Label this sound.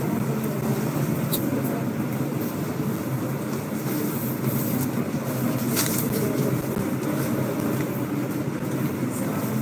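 room noise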